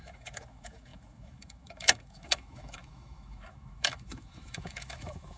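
Plastic wiring-harness connectors being unplugged from the back of a BMW CCC navigation unit: a run of sharp clicks and rattles as plugs are released and the metal-cased unit is handled, the loudest about two seconds in and several smaller ones near the end, over a low steady rumble. The sound cuts off suddenly near the end.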